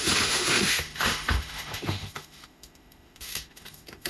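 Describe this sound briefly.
Aluminium foil being rubbed and pressed down by hand over holes in a lathe's metal headstock casing.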